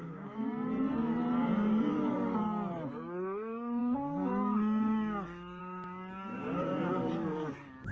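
A herd of cattle mooing: several long, overlapping moos one after another, some bending up and down in pitch. The mooing stops abruptly near the end.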